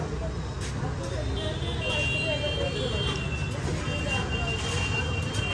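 Roadside street ambience: a steady rumble of traffic with people talking in the background. A steady high-pitched tone comes in about one and a half seconds in and holds on.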